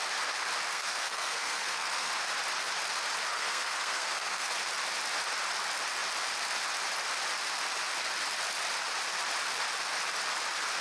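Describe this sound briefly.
Steady riding noise of a bicycle rolling along a smooth paved path, picked up by a camera mounted on the bike: an even hiss from the tyres and the bike's vibration.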